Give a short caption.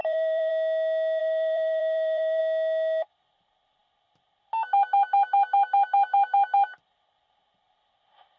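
Fire-dispatch pager tones heard over a radio scanner.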